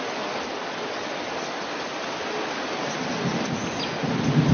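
Steady hiss of rain falling on cloud-forest foliage, with short, very high chirps repeating irregularly about once or twice a second.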